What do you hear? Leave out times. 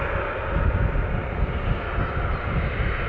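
Jet airliner engine noise.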